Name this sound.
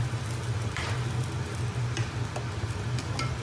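spoon stirring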